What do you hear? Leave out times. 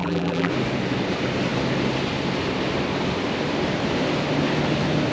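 Sea surf on the rocks with a steady wash of noise.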